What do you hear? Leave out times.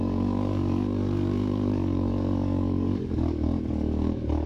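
Yamaha Grizzly 700 ATV's single-cylinder four-stroke engine running under load up a rough hill track.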